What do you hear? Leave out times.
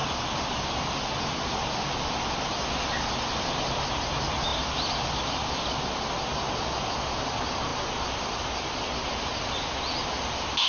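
Steady background hiss with no painting sounds, sprinkled with faint, brief high chirps.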